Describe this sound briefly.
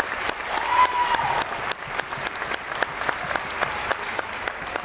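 Audience applauding a children's choir, many hands clapping densely, with a few long cheers or whistles rising over the clapping.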